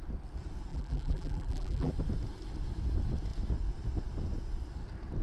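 Wind buffeting the microphone of a bike-mounted camera riding at speed: a loud, gusty low rumble with a few brief knocks.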